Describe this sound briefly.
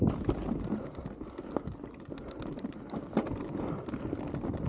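Mountain bike descending a dirt and rock forest trail: the tyres rolling over dirt and stones make a steady rough noise, broken by frequent clicks and knocks from the bike rattling over bumps.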